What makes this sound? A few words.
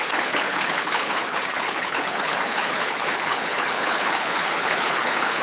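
crowd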